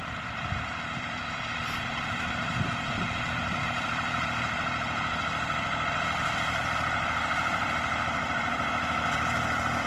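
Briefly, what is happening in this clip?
Massey Ferguson 135 tractor engine running at a steady speed while pulling a rotary hay rake, growing louder as the tractor comes closer.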